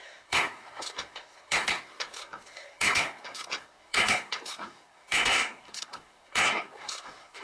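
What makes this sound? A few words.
ratchet wrench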